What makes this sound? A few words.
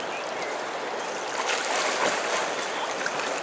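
river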